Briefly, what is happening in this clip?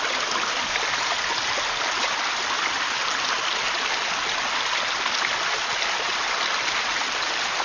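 Shallow rocky forest stream running over stones, a steady rush of water close by.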